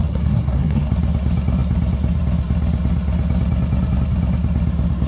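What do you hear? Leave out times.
2006 Harley-Davidson Night Train's Twin Cam 88B V-twin idling steadily through a Vance & Hines 2-into-1 Pro Pipe exhaust, with a loud, low, even lope.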